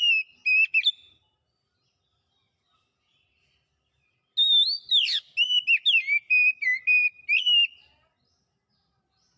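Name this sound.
magpie-robin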